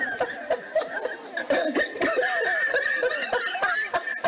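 Crowd of spectators laughing, many voices at once.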